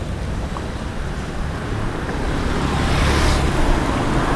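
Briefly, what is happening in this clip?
Road traffic: motorbike and car engines running and passing on a street in a continuous rumble that swells and fades.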